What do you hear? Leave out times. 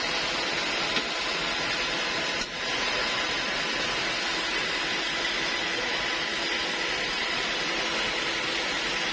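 Band sawmill running steadily.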